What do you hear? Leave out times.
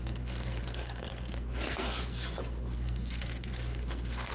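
Scissors snipping through a sheet of drawing paper in irregular cuts, with the paper rustling as it is turned and handled. A steady low hum runs underneath.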